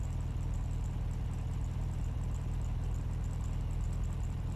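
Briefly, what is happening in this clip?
A steady, unchanging low hum, with a faint high-pitched whine above it.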